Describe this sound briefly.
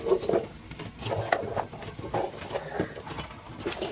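Chopped taro leaf stalks dropped by hand into an earthenware cooking pot and pressed down: a light, irregular patter of pieces falling in, with small taps against the clay.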